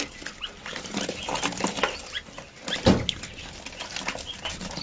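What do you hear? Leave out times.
Chukar partridge chicks scratching and pecking in gravelly litter: a busy run of small taps, scrapes and rustles, with a few louder knocks.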